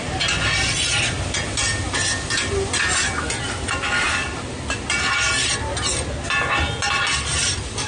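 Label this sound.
spatula in pan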